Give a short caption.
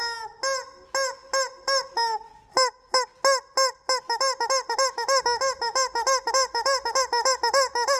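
Yellow rubber chicken squeaky toy squeezed by hand over and over, each squeeze giving a pitched honking squawk that rises and falls. A few are long drawn-out honks.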